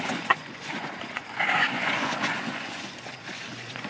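Loaded wooden handcart rolling over rocks and gravel: irregular crunching and knocking from its wheels and the footsteps of the man pulling it, with one sharp knock about half a second in.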